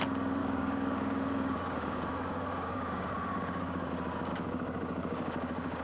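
Yamaha Ténéré 660's single-cylinder engine running at a steady, low speed while riding, its note easing slightly about one and a half seconds in. A few sharp clicks sound over it.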